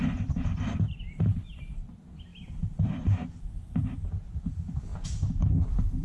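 Handling rumble from a handheld camera being carried around, with footsteps and a few sharp knocks.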